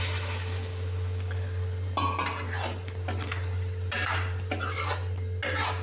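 Water poured into a kadhai of frying bitter gourd and chickpeas, an even splashing hiss. From about two seconds in, a metal ladle stirs the curry, scraping and clinking against the pan many times.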